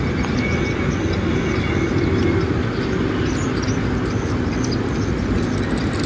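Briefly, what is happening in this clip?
Outdoor field ambience.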